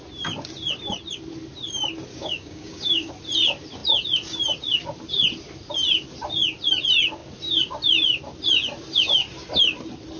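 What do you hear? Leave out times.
Chicks peeping.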